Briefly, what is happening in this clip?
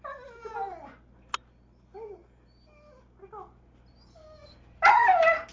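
Dog whining in high, gliding cries.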